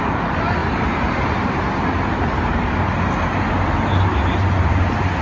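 Race convoy vans, among them a Volkswagen Transporter team van, driving past along the street with a steady rush of engine and tyre noise; a low engine hum grows louder about two-thirds of the way through.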